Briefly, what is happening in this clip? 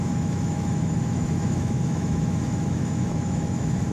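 Cruise boat's engines running steadily under way: a low, even drone with a thin steady whine on top.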